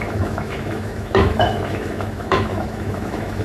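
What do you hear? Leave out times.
A spoon stirring keema and potato curry in an earthenware handi, knocking against the clay pot a few times, over a faint steady sizzle from the curry cooking on the flame.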